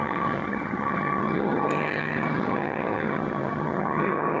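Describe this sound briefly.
Jet noise of a British Airways Airbus A320 passing overhead: a steady rush from its twin turbofan engines, with a faint whine that slowly falls in pitch.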